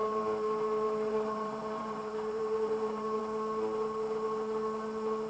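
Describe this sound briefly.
CNC router spindle running at full speed with a steady whine while its bit engraves the cover of a vape box mod, cutting about five thousandths deep.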